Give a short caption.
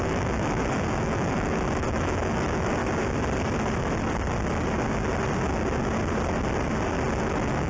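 Snowmobile engine running at a steady cruising pitch under a heavy rushing noise of wind and track.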